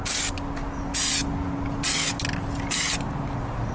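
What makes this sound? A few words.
spray can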